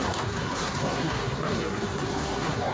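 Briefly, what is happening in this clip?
Busy store ambience: indistinct background voices over a steady low hum.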